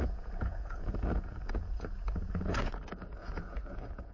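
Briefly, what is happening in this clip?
Underwater sound through a camera housing on a wooden speargun: a steady low rumble of water with scattered clicks and knocks.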